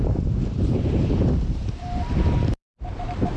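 Wind buffeting the microphone with a steady low rumble. About one and a half seconds in, a metal detector gives a short target signal, a lower beep rising to a higher one, and after a brief dropout it sounds a run of short, lower beeps near the end, signalling a buried coin.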